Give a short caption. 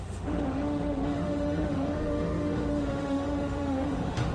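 Steady low rumble of a shrimp trawler's machinery while under way.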